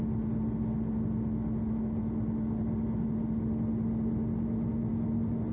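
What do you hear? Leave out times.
Karosa LC735 coach's diesel engine running at a steady cruising speed, heard from inside the bus as an even drone under steady road noise.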